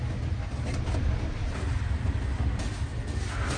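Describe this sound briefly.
Steady low rumble of street traffic.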